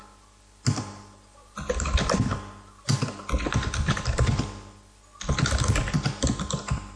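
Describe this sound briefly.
Typing on a computer keyboard, entering shell commands in quick bursts of keystrokes with short pauses between, and a few louder single key strikes.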